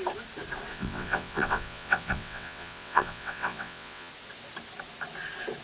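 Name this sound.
boat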